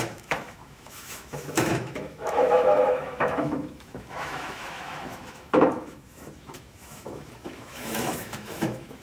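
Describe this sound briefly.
Knocks and rubbing from the cloth backdrop and pipe frame of a puppet stage being handled and adjusted.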